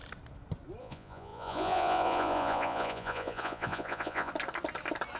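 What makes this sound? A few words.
football players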